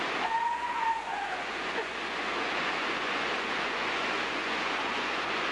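Steady rush of flowing river water, with a short whistle-like note that rises and falls about half a second in.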